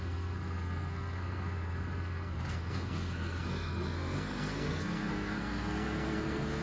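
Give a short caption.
Yamaha four-stroke snowmobile engine idling steadily.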